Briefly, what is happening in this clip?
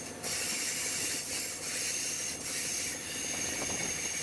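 X 2800 diesel railcar running along the line, its wheels rolling on the rails.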